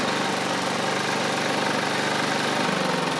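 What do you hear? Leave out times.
Briggs & Stratton four-stroke engine on a Hayter Hayterette rotary mower running steadily just after starting.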